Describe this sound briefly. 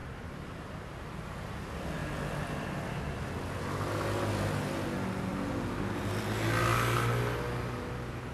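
City street traffic: cars and motor scooters passing close by one after another over a steady hum.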